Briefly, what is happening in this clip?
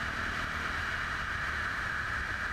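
Yamaha XT660X single-cylinder four-stroke with Leo Vince aftermarket exhausts, idling.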